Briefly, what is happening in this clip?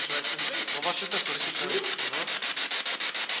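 Ghost-box style radio scanner sweeping stations, played loud through a small JBL portable speaker: continuous static chopped into a fast, even pulse.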